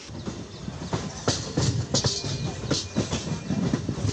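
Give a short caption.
MEMU train's wheels clattering over rail joints and station points, heard from an open carriage door over the rumble of the running train.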